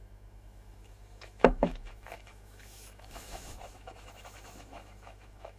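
A glass whisky tasting glass set down on the tabletop about one and a half seconds in, a quick double knock. Faint rustles and breaths follow while the whisky is tasted.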